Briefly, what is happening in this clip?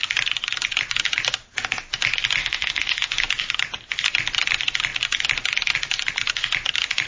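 Fast, continuous typing on a mechanical keyboard fitted with stock, unlubricated Kineticlabs Hippo linear switches (nylon housings, stainless steel springs): a dense stream of key clacks with a few brief pauses.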